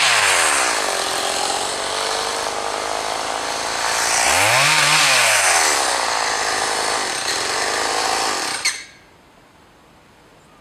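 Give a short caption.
Stihl MS 180 C two-stroke chainsaw cutting branches off a felled trunk.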